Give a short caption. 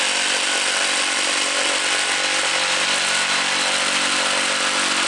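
Electric jigsaw fitted with a Wolfcraft clean-cut HCS wood blade, running steadily under load as it saws a straight line through 18 mm laminated particleboard.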